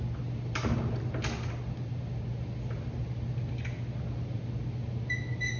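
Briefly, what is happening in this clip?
Cast-iron Columbian bench vise being handled and set down on a steel welding table: a series of sharp metal knocks and clanks.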